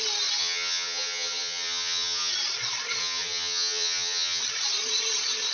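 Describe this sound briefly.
Handheld angle grinder running steadily, its spinning disc grinding along the face of an old wooden beam, with a steady high hiss over a faint motor whine.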